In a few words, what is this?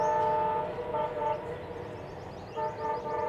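train horn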